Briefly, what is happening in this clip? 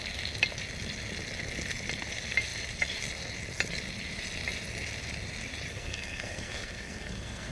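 Sausage slices sizzling steadily as they brown in a skillet over an open wood fire.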